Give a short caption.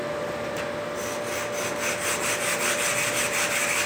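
Steel bar rasping and scraping against the mould and rail head of a fresh thermite rail weld, in uneven strokes that swell and fade.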